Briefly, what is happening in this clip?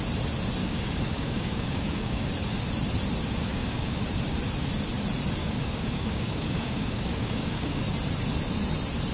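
Steady rush of stream water cascading over rocks.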